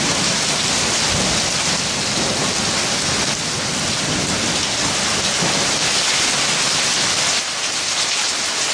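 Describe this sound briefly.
Heavy rain falling steadily on leaves during a thunderstorm.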